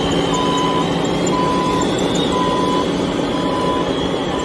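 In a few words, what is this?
RC excavator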